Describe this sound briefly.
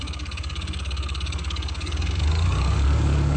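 Small outboard motor running on its freshly cleaned and rebuilt carburettor during its test run.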